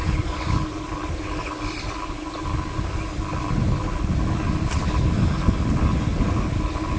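Low, uneven rumble from riding along a paved path, with a faint steady whine underneath.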